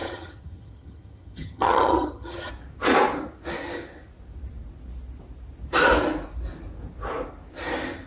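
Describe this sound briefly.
A man breathing hard while doing push-ups.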